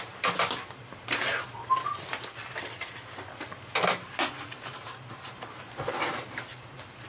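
Baseball trading cards being handled and set down on a stack: a few short, crisp snaps of card stock with light rustling, and a brief faint chirp about one and a half seconds in.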